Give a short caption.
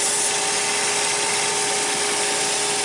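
Rikon narrow belt sander running with a 180-grit belt, a steady motor hum under the rasp of a carved wooden bird's head being shaped against the belt.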